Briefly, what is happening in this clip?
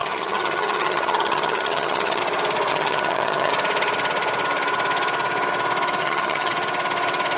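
Industrial steak-slicing machine running as its chain conveyor feeds a log of beef to the blade: a loud, fast, even mechanical clatter with a steady high whine running through it.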